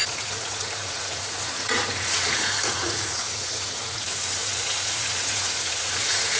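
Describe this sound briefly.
Paneer masala gravy sizzling in a stainless-steel kadai, with a handful of sharp clicks from a metal spatula against the pan.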